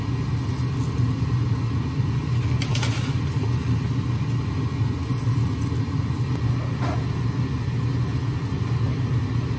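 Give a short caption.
Steady low rumble of a moving road vehicle.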